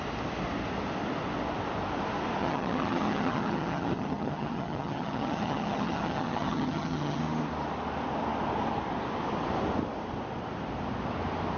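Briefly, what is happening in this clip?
Steady urban road traffic: cars and larger vehicles moving through a busy intersection.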